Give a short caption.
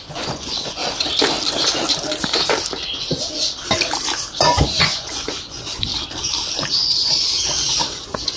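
Wire whisk beating a thick flour-and-egg batter in a steel pot, scraping and clinking against the metal sides with irregular sharp ticks and a few louder knocks.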